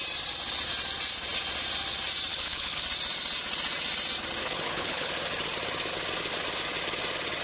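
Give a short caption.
Engine-driven homemade circular saw running steadily, its large blade ripping lengthwise through a teak log, a loud continuous machine drone with a hissing cutting noise on top.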